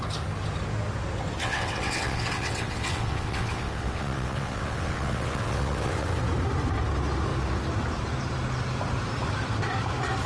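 Street traffic: a steady low engine rumble from cars and trucks driving past, with a few sharp clicks and rattles about two seconds in.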